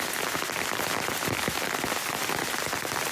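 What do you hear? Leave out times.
Steady rain, with many sharp, irregular drop hits close by, pattering on an umbrella held overhead.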